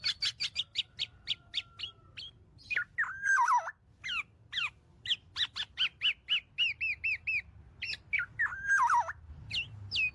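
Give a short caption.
Black-naped oriole calling noisily: a fast, unbroken chatter of short high notes.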